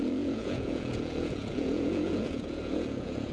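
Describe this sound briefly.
Dirt bike engine heard close from an onboard camera, revving up and down as the bike is ridden round a motocross track.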